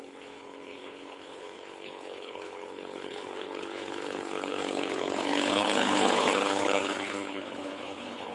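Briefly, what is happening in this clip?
20cc RCGF two-stroke gasoline engine and propeller of a Seagull Decathlon 120 radio-controlled model plane in flight.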